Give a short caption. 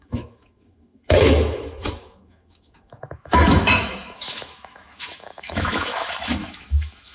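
Kitchen tap running steadily into a stainless-steel sink while bunches of leafy greens are rinsed under the stream.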